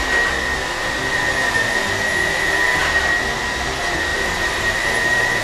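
Electrolux Animal 800 cordless stick vacuum running steadily while being pushed over a tiled floor, a constant rush of air with a steady high whine.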